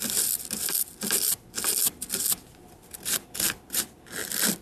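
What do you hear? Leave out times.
Toothbrush bristles scrubbing a wet keyboard circuit board.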